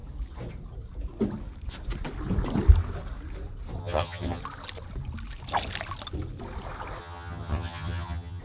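Sea water sloshing and splashing against a small boat's hull as a hooked snapper is brought to the surface and a landing net is dipped in, with scattered knocks and one heavy low thump about two and a half seconds in.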